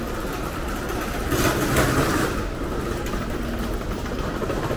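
City street traffic, with one vehicle passing close by about two seconds in, its tyre hiss swelling and fading over a steady low rumble of traffic.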